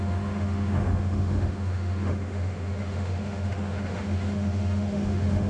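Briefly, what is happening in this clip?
Farmall 656 tractor engine running at a steady speed, a low, even drone.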